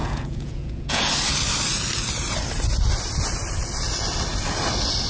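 A coloured smoke bomb catches and hisses as it pours out smoke. The hiss starts suddenly about half a second in and then runs on steadily. There is a low thump about two and a half seconds in.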